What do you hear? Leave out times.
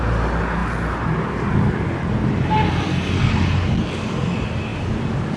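Road traffic on a city street.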